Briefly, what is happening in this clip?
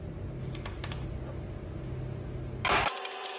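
A low steady hum.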